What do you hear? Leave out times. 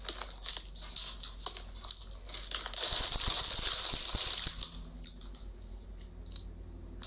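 A bag of popcorn crinkling as it is handled, with popcorn being chewed.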